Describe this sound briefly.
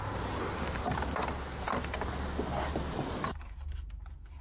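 Plastic wiring-harness plugs being handled and pushed into the back of a car head-unit display: scattered light plastic clicks and rattles.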